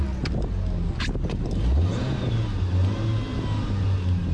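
A Moke's engine running, revved up about two seconds in and then held at a raised speed, with a couple of sharp clicks near the start.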